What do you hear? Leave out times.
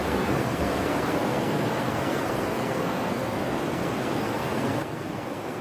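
Steady rushing roar of a river in heavy flood, an even noise with no distinct events.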